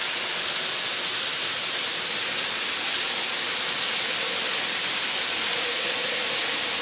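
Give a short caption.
N scale model trains running on the layout: a steady hiss of small metal wheels on rail with a faint, on-and-off motor hum.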